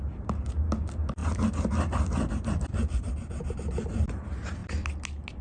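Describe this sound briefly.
Oil pastel sticks rubbing and scratching across paper in many short, quick strokes, with a palette knife scraping and pressing the pastel into the sheet.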